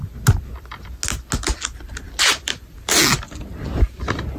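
A plastic DVD case being handled and picked at to get it open past a seal along its top. Scattered sharp clicks and taps, with two short, louder scratchy rasps about two and a half seconds in.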